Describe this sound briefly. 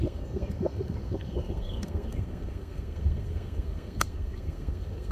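Sharp clicks and taps of eggs being cracked on the rim of a glass bowl and of utensils and bowls touching glass, over a background of hens clucking and small birds chirping.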